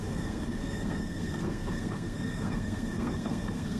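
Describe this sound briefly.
Hose-fed gas torch burning steadily as its flame is played over a heat-shrink sleeve on a power-cable joint, a continuous rushing flame noise with a faint steady high whistle. Scattered light clicks and knocks sound over it.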